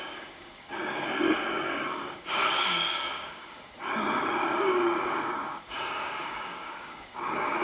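A woman breathing slowly and deeply, close to a clip-on microphone: about five long breaths, in and out in turn, each lasting one to two seconds.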